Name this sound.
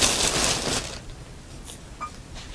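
stuffing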